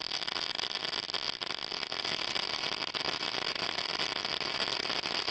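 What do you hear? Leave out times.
Firecrackers burning together in a hole in the ground along with an anar fountain: a dense, continuous hissing and crackling full of rapid pops. It starts suddenly.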